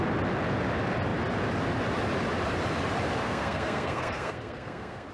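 Boeing C-17 Globemaster III's four Pratt & Whitney F117 turbofan engines running at high power as the aircraft rolls along the ground, a steady loud rushing noise that fades away about a second before the end.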